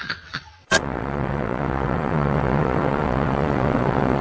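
About half a second in, the steady low rumble of a car cabin starts suddenly: engine and road noise heard from inside the car. It holds even to the end.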